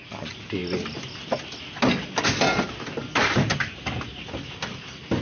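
A sharp latch click, then a few short knocks and clanks as the truck's tilt cab is unlatched and tipped forward to get at the engine.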